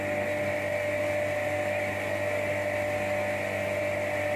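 Portable electric pressure pump running with a steady hum, forcing water through a blocked household water pipe to flush the blockage out.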